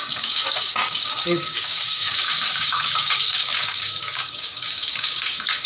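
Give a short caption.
Fish frying in hot oil in a wok.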